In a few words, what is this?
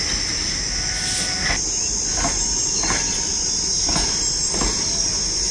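freight train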